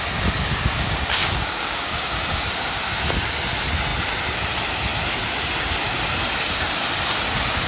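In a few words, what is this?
waterfall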